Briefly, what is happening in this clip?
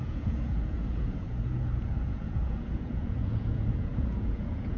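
Bombardier Flexity 2 tram approaching slowly along street track, a steady low rumble of the tram and surrounding traffic, with gusty wind buffeting the microphone.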